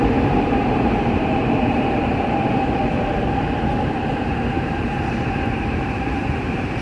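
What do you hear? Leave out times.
Seoul Subway Line 6 train running into the platform behind screen doors and slowing to a stop.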